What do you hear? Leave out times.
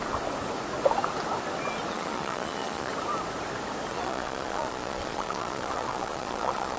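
Steady outdoor night ambience of wind and water at the shore, with a few faint short sounds scattered through.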